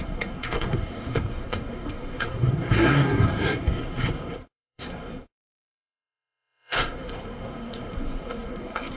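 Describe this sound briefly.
Hard 3D-printed plastic parts handled and pressed together: scattered clicks, taps and rubbing.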